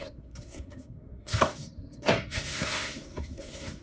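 Clear plastic packaging wrap inside a cardboard box crinkling and rustling under a hand, in a few short bursts with a longer one about two and a half seconds in.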